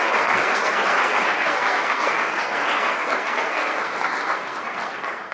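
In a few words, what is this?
applause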